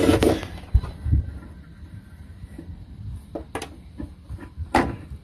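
A corroded water-heater anode rod being pulled up through its port by hand, with a couple of low thumps about half a second in and a scatter of scrapes and sharp clicks later on as the rod catches and knocks against the fitting.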